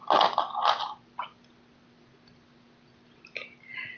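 Short clicks and rustles as a metal charm's clasp and chain are unclipped from a cardboard box journal, in the first second or so, then near silence with two faint clicks near the end.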